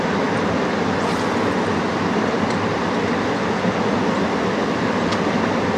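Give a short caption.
Mountain river rushing over rocky rapids: a steady, even wash of fast-flowing water.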